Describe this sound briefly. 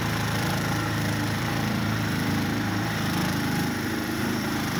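Homemade all-terrain vehicle's engine running steadily as it drives across boggy ground, its pitch wavering slightly with the load.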